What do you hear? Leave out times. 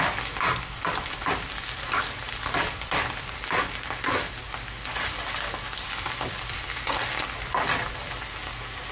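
Scrambled eggs sizzling softly in a nonstick frying pan while a slotted spatula chops and scrapes them against the pan bottom.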